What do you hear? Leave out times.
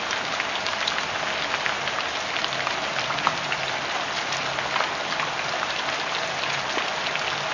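Steady rain falling on leaves: an even hiss with many small, scattered drop ticks.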